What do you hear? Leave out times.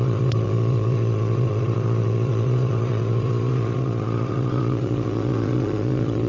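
Leslie Locke "Play-It-Again-Sam" DF-36 ceiling fan (Hong Kong-made Evergo) running, its motor giving a steady electrical hum.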